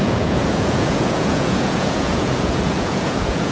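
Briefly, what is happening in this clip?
Ocean surf washing through narrow channels between rocks: a steady, even rush of churning seawater.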